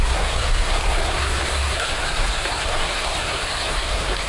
中路坑溪, 埔里鎮桃米里 - Stream
Stream
Binaural recordings
Sony PCM D100+ Soundman OKM II